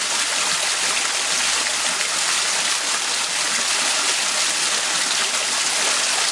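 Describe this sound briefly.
Small rock waterfall: thin streams of water trickling and splashing steadily down stone, an even hiss of falling water with little deep rumble.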